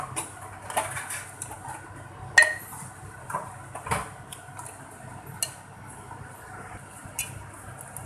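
Metal spoon stirring thick mutton curry in a metal pot, scraping and clinking against the pot at irregular intervals, with one sharper knock about two and a half seconds in.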